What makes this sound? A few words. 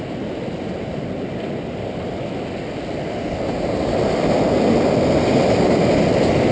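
wind and waves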